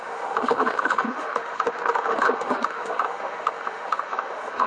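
Spinning reel cranked in short spurts, giving quick runs of light clicks, over a faint steady hum.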